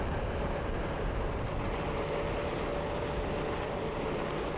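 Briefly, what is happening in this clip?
Hub motor of a DIY VESC-controlled Onewheel whining under a rider, its pitch gliding up and down with speed, over a steady rumble of the tyre rolling on asphalt.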